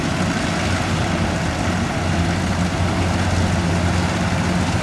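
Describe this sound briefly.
Kubota rice combine harvester running steadily at working speed, its engine hum mixed with the clatter and rush of the cutter and threshing drum as it harvests rice.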